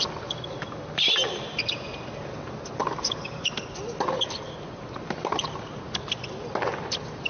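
Tennis ball being struck back and forth in a baseline rally on a hard court: sharp racket hits about every second and a bit, with fainter ball bounces between. Near the end the crowd breaks into applause as the point finishes.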